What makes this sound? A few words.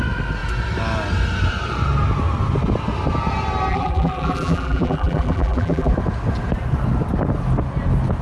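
siren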